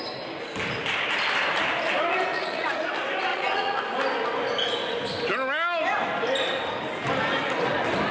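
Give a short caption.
Basketball game sounds in a gymnasium: many voices of spectators and players calling over one another, with the ball bouncing on the hardwood floor as play moves up the court.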